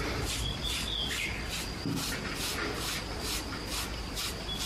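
Wet paintbrush scrubbing along the edge of fresh cement, faint scratchy strokes about three times a second, smoothing off the cement edges.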